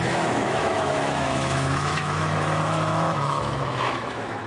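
Volvo 240-series rally car's engine held at high revs as the car slides through a gravel corner and pulls away, its pitch dropping about three and a half seconds in.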